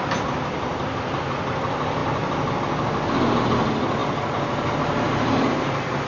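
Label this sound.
truck engine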